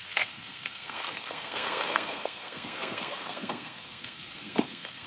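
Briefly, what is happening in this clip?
Wood fire crackling in a small tent wood stove, with scattered clicks and stretches of scraping and rustling as a knife is worked on a piece of wood.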